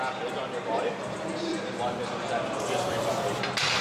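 Metal dumbbells clink once as they are set down on a dumbbell rack near the end, over faint voices in the background.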